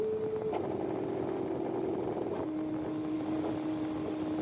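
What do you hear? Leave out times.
Prusa 3D printer running.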